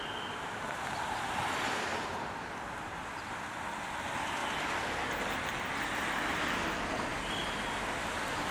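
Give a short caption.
Brissonneau et Lotz D-7142 diesel locomotive running as it slowly approaches, pulling loaded hopper cars. Short high-pitched squeals come now and then.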